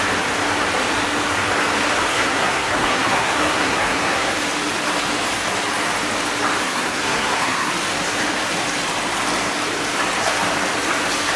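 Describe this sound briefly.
Hot-spring water pouring from a bamboo spout into a bath, splashing steadily without a break.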